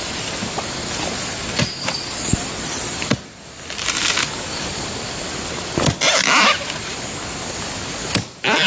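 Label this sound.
axe chopping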